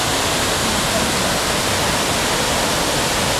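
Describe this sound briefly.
Abbey Falls, a waterfall swollen with monsoon water, pouring down a rock face close by: a steady, loud rush of falling water.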